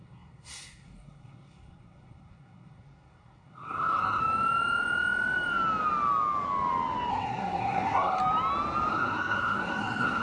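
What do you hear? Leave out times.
Fire engine pulling away, its engine fading while its siren sounds faintly in the distance.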